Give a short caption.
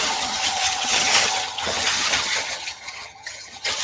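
Small blower fan of an inflatable costume switching on.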